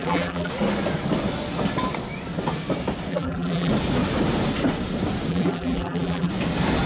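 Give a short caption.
Steam-hauled passenger train running on the rails, its carriage wheels clicking and knocking over the rail joints over a steady rumble.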